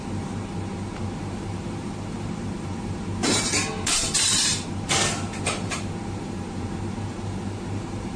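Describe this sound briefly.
Steady mechanical hum of a kitchen appliance's fan.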